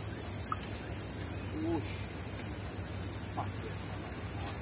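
Steady high-pitched insect chorus of crickets or cicadas over a low steady rumble, with a few short chirping calls scattered through, the clearest about two seconds in.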